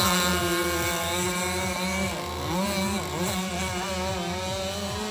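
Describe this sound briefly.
Small engines of radio-controlled model racing boats running at speed on the water, their pitch rising and falling as the boats race and turn.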